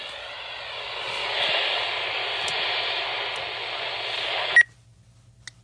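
Alert Works weather alert radio hissing with static through its small speaker, cutting off abruptly with a click and a short beep just under five seconds in.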